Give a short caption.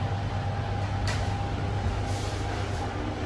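Inside an IFE Metis-HS high-speed traction lift car travelling up at speed (rated 210 m/min): a steady rushing noise with a constant low hum and a faint steady whine, and a few faint clicks.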